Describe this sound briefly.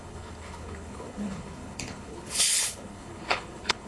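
Plastic soda bottle cap twisted open.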